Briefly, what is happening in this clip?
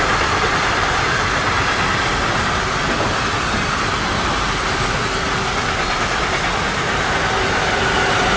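Electric-hauled freight train of container and tank wagons passing close by. The wheels make a steady rolling rumble on the rails.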